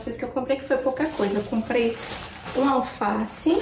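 A woman talking, with a short rustle of packaging about two seconds in.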